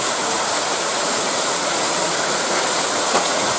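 Steady splashing of a pond fountain, its jets spraying up and falling back into the water.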